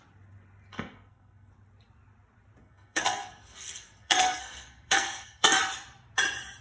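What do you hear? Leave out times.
A spoon scraping and knocking against a pan as macaroni and cheese is scooped into square baking pans.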